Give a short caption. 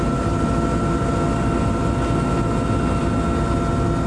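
Aircraft in flight heard from on board: a steady, loud engine drone with several steady whining tones over dense low noise.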